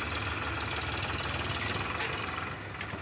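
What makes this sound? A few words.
tractor engine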